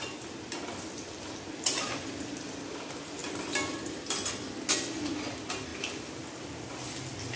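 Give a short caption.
Lentil pakoras frying in hot mustard oil in a metal kadhai, with a steady sizzle.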